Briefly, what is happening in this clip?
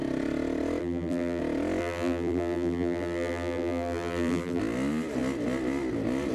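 Dirt bike engine at speed, rising and falling in pitch again and again as it is revved and shifted through the gears, with wind rushing over the microphone.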